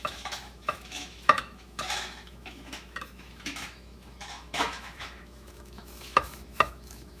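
A knife sawing through a loaf of banana bread on a plate, in several scraping strokes, with the blade clicking against the plate now and then, several times in quick succession near the end.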